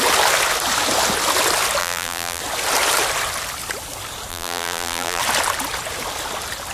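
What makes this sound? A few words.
rowboat oars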